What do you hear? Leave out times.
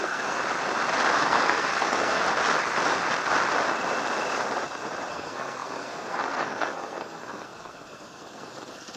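Dirt bike riding along a dirt road, its engine running under heavy wind noise on the bike-mounted camera's microphone.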